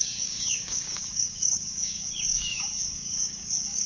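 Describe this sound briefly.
A steady, high-pitched insect drone.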